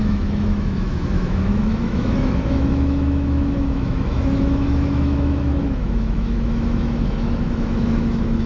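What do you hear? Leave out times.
Interior of a 2004 Gillig Advantage low-floor transit bus under way: the engine and drivetrain drone steadily, rising in pitch as the bus accelerates and falling back as it slows, several times over, with a faint high whine that rises and falls along with it.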